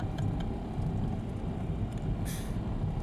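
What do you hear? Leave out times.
Steady low rumble of road and engine noise inside a moving car's cabin.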